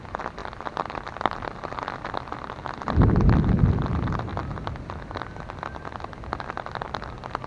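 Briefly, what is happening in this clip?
Rain pattering steadily on an umbrella overhead, a dense stream of small drop hits.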